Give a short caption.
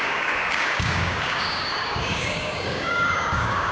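Volleyball rally sounds in a sports hall: a ball thuding off hands and the floor, with voices echoing in the hall.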